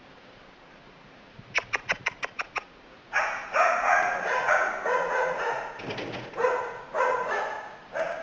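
Shetland Sheepdog puppies barking in play: a quick run of short, sharp sounds about two seconds in, then repeated high-pitched yapping barks from about three seconds in.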